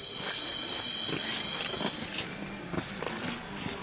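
Jungle ambience: a high, steady buzzing animal call lasting about two seconds, over a faint background hiss with a few soft clicks and knocks.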